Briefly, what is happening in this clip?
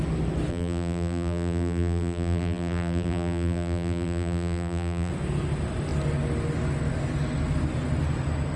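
Steady low machine rumble, with indistinct voices mixed in and a faint high whine throughout.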